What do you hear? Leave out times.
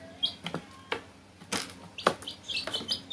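Domestic chicks peeping in short, high, repeated chirps, with frequent light clicks and taps among them.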